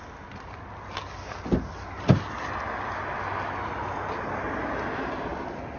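Car door being opened: two short clunks about one and a half seconds in as the latch releases and the door swings open, followed by a steady rushing noise.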